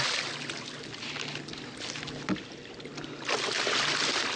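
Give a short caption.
Landing a hooked striped bass from a bass boat.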